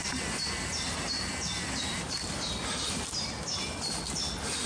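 A small bird calling over and over, short high notes that each fall in pitch, about three a second, with a few rustles of footsteps on twigs and dry leaves.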